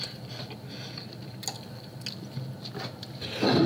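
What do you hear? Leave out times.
Close-up chewing of pizza: faint wet mouth clicks and smacks.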